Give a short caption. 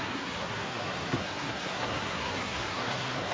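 Mountain stream rushing over rocks close by: a steady hiss of water.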